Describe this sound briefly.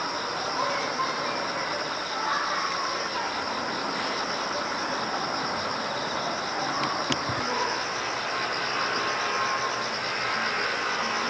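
Steady high-pitched chorus of insects with a fine pulsing trill, over faint background ambience.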